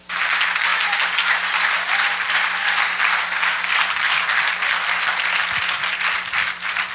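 Congregation applauding, starting suddenly about half a second in and thinning out near the end.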